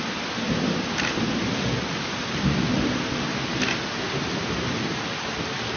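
Steady rushing background noise with an uneven low rumble, and two short sharp clicks, one about a second in and one about three and a half seconds in.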